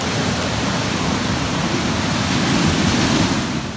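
Ocean surf breaking and washing up a rocky cobblestone beach, a steady rush that swells a little and then fades out near the end.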